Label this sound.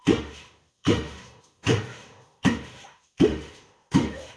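catfish call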